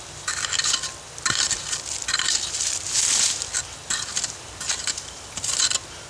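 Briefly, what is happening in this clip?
A mattock chopping into leaf-littered soil and the roots of a northern red oak.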